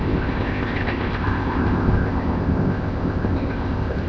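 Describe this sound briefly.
BNSF freight train of covered hopper cars rolling past at close range: a loud, steady rumble of steel wheels on the rails.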